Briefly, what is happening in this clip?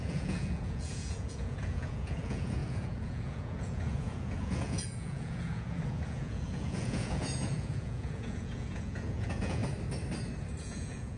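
Double-stack intermodal freight train rolling past at close range: a steady heavy rumble of steel wheels on rail, with irregular clanks and clicks as the well cars pass.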